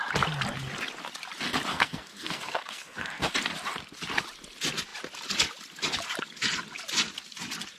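Wet sloshing and splashing as a lake trout is handled, unhooked and lifted from a slush-filled ice-fishing hole. It comes as a run of short, irregular splashes and drips.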